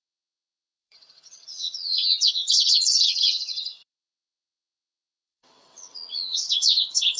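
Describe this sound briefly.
Male double-collared seedeater (corbatita) singing.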